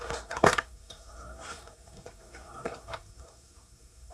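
Paper and cardboard being handled: short rustles and light knocks, two sharper ones in the first second, then fainter scattered rustles.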